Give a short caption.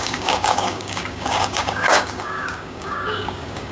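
Cardboard and paper packaging rustling and crinkling as a cardboard tube package is pulled open by hand.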